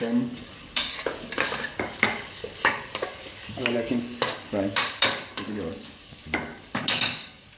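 Metal spoon scraping and clacking against an aluminium pressure-cooker pot as chicken and vegetables are stirred while they fry and sizzle, a stroke roughly every second. A few dull knocks near the end.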